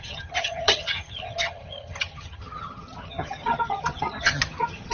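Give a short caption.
Chickens clucking in short, scattered calls, with frequent sharp clicks among them.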